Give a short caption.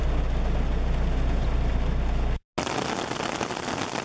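Heavy rain pouring down on grass and trees, a steady hiss.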